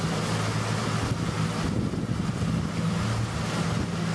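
A 30 hp outboard motor running steadily at cruising speed, driving a small open boat along a river, with the rush of water and wind on the microphone over it.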